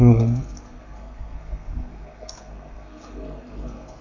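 Computer keyboard keystrokes, scattered clicks while a command is typed. A short hum from a man's voice just after the start is the loudest sound.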